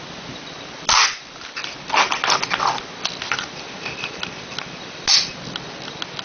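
FED-2 rangefinder camera's cloth focal-plane shutter firing twice, about four seconds apart, each a loud sharp snap. In between comes a quick run of smaller ratcheting clicks and a few faint ticks as the camera's knobs are worked.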